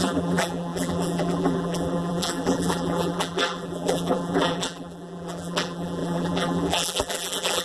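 A deck of tarot cards being shuffled and handled by hand: short papery slaps and flicks at irregular intervals, with a quick run of snaps near the end.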